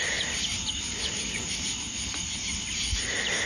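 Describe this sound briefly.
Steady high trill of crickets.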